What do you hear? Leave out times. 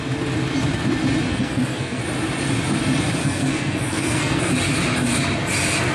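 Intercity passenger coaches running past on the rails, pushed by an electric locomotive.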